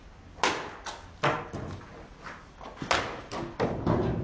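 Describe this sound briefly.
A small hand-forged knife chopping into an upright sugarcane stalk.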